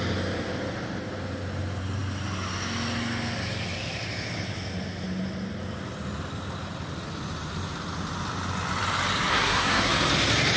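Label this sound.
truck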